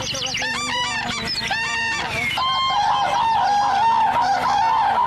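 Loud animal calls: a quick run of short, pitched calls several a second, giving way about halfway through to a steadier, wavering high call.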